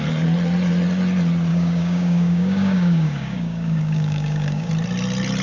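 Ferrari 458 Italia's V8 engine idling steadily, with a slight rise in revs about two and a half seconds in before it settles back to idle.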